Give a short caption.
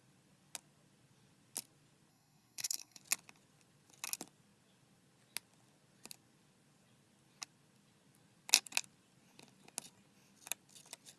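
Plastic Lego bricks and plates clicking as they are handled and pressed together on a baseplate. The clicks are sharp and irregular, with a few short bursts of rattling clatter, over a faint steady hum.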